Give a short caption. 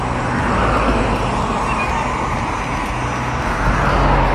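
Road traffic passing in a steady rush of car and tyre noise, swelling as vehicles go by.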